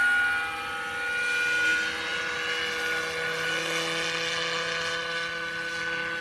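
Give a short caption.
Electric large-scale Vario BO 105 model helicopter flying past: a steady whine of motor and rotors with a rushing swish.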